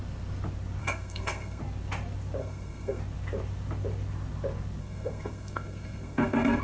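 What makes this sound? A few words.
room tone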